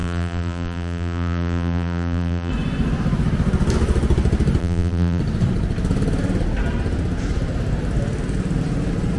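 Street traffic made up largely of motorbike engines running past, loudest around the middle as one comes close.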